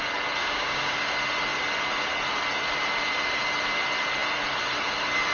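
Hair dryer running steadily on its 1400 W high setting, a constant rush of air with a steady high whine, as a load drawing about 1300 W from a portable power bank's inverter.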